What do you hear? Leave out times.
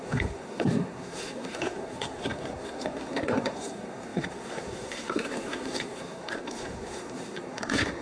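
Flat-blade screwdriver scraping and clicking against a metal engine mount bracket as the old rubber bushing is pried out.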